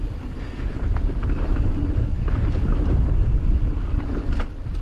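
Wind buffeting a GoPro's microphone during a mountain bike descent, with a steady low rumble of tyres rolling over the dirt trail and scattered sharp clicks and rattles from the bike.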